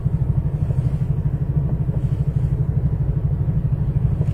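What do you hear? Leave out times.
Vehicle engines idling in stopped traffic, heard from inside a car cabin.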